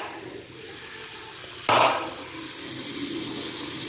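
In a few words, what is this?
fizzing vinegar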